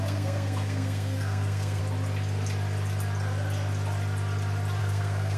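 Aquarium water trickling and dripping from a filter outflow, over a steady low pump hum.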